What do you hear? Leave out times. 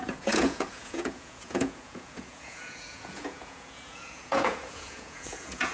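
Hard plastic parts of a Pureit Classic water purifier knocking and clicking as they are handled and fitted together: a handful of separate knocks.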